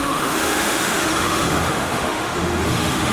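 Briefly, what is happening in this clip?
Hitec HTJ1325M mixed CO2 laser cutting machine running. It makes a steady rushing noise, with a high whine that glides up and down in pitch several times. The sound starts abruptly.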